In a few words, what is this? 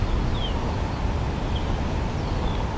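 bird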